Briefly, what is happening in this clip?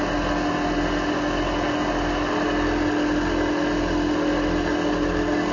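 Small benchtop wood lathe running steadily with a pen blank spinning on the mandrel during the wax-finishing stage.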